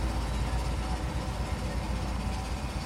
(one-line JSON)
{"title": "Park Side, Checkendon - Listening on the bench next to the carpark", "date": "2018-10-21 11:39:00", "description": "Listening to Checkendon Exiles v Wheatley King and Queen in the Upper Thames Valley Sunday League match. I arrived a few minutes before half-time. This recording was made from the bench next to the car park. I made the recording with a Tascam DR-40.", "latitude": "51.54", "longitude": "-1.04", "altitude": "172", "timezone": "Europe/London"}